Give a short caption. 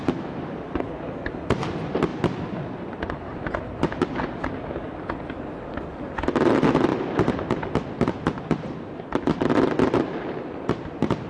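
Aerial fireworks display: shells bursting overhead in a rapid, continuous string of sharp bangs and crackles.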